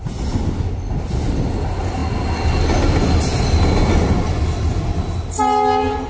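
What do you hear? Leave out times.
WDP-4D diesel locomotive passing.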